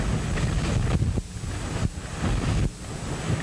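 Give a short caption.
Gusty wind buffeting the microphone: a heavy, low rumble that eases off briefly several times.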